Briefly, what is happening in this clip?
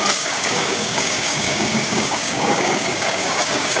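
Pressure washer spraying a water jet onto a car's wheel and bodywork.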